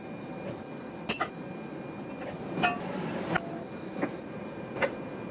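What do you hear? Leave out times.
Wooden spoon clinking and knocking against glass mason jars and a stainless steel pot as soft peach pieces are spooned into the jars. About seven separate sharp knocks, some briefly ringing.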